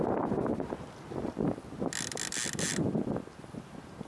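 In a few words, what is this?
fishing reel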